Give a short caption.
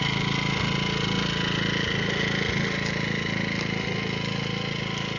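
Powermate 2000-watt inverter generator idling in eco mode.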